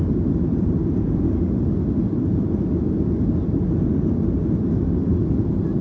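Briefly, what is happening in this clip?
Steady low rumble inside the cabin of a Boeing 737-800 taxiing on the ground, from its CFM56-7B engines and the rolling aircraft.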